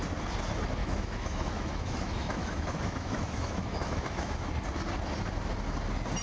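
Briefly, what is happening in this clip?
Grain train's covered hopper cars rolling past at close range: a steady, loud rumble and rattle of steel wheels on rail.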